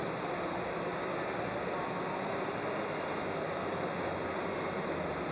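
Radio-controlled scale model helicopter hovering low over the floor, its main rotor making a steady, even rushing noise.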